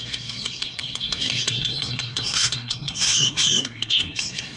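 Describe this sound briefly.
Cucak jenggot (bearded bulbul) calling in a loud, varied chatter of sharp chirps.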